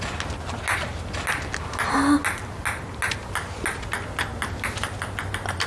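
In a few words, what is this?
clicks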